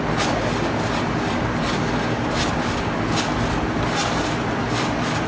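Trampoline being bounced on: a short creak or swish from the springs and mat on each bounce, about every three quarters of a second, over steady background noise.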